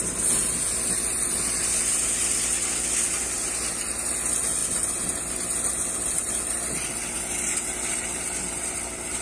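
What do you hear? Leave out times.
Swaraj 724 XM Orchard tractor's two-cylinder diesel engine running steadily, driving a Yoddha multicrop thresher that is running along with it, with a constant high hiss.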